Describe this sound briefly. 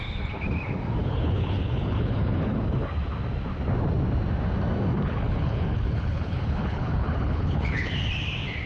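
Indoor rental go-kart driven hard, heard from on board: a steady low rumble from the kart.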